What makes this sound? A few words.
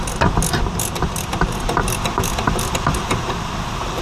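brake parts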